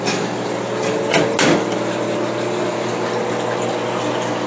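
Steady hum of the TRS-80 Model II running with its fan on, with two sharp clicks about one and a half seconds in, the second much louder.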